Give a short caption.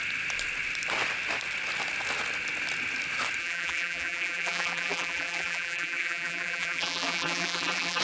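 Crumbed redfin (English perch) fillets frying in butter in a pan.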